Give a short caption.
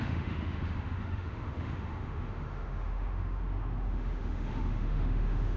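Road traffic passing close by on a two-lane road.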